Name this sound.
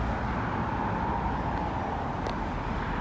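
engine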